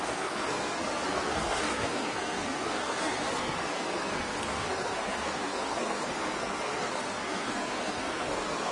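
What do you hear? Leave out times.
Shallow mountain stream running over rocks, a steady rush of water.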